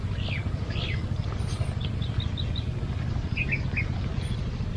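Small birds chirping in short high calls: a couple of falling chirps about half a second in, a quick run of about five notes around two seconds, and a few more near four seconds. A steady low rumble lies underneath.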